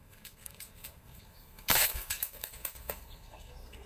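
A single shot from a homemade pump-up PVC pipe air rifle about two seconds in: a short, sharp burst of released air. A few faint clicks follow.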